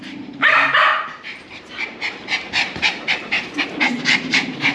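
Dog panting rapidly, about four breaths a second, after a brief louder dog sound a little over half a second in.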